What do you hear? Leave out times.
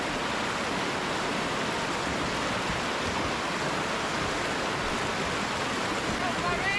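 Loud, steady rush of river whitewater as a kayak runs through a rocky rapid.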